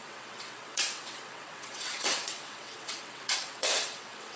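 Magna-Tiles magnetic plastic tiles clicking against each other as they are set onto a tower: several sharp separate clicks, the loudest near the end.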